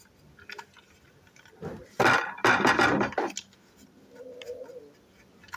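Plastic toy train parts being handled: a few small clicks, then a loud scraping, crunching rattle about one and a half seconds in that lasts a little over a second.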